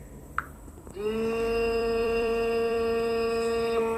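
A voice holding one steady hummed note for about three seconds, starting a little over a second in, after a faint click.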